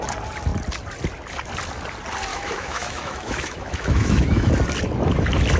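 Wind buffeting the microphone over shallow sea water, with light splashing from wading; the wind rumble grows much louder about four seconds in.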